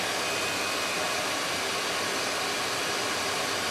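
xTool SafetyPro fume extraction system, the IF2 inline fan drawing laser smoke into the AP2 air purifier, running at working speed. It makes a steady, even rush of fan air with a faint hum under it, which is noticeable but not loud enough to need headphones.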